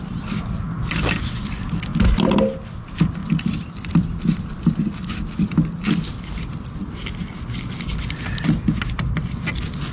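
Small scattered clicks and taps of needle-nose pliers and small metal parts being handled at a trolling motor's brush plate, with one louder knock about two and a half seconds in.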